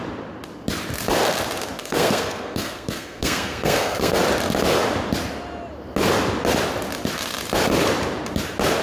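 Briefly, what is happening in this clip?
Aerial fireworks firing in quick, uneven succession.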